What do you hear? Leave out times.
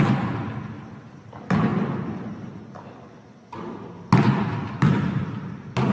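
A basketball bouncing on the gym floor and hitting the hoop during shooting practice: about seven separate thuds, each ringing out in a long echo.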